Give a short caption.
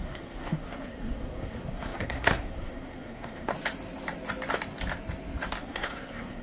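Fishing lures and tackle being handled and rummaged through.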